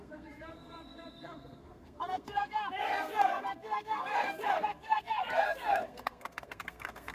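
A football team in a huddle shouting a loud rallying cry together, several voices at once, starting about two and a half seconds in after quieter talk. It ends in a run of sharp claps as the huddle breaks.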